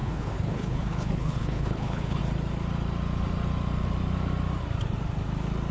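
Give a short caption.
Motor vehicle engine running steadily on the move: a low hum with a thin, steady whine above it.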